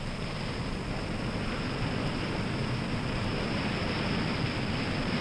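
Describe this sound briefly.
Sea surf washing over a rocky shore: a steady rushing noise that swells and eases slightly, with a thin steady hiss above it.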